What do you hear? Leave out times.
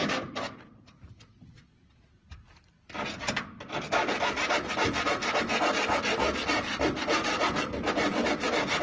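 Continuous rasping and scraping as the edges of freshly drilled holes in the tank wall are cleaned of burrs.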